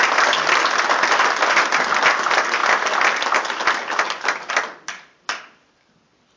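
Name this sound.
applause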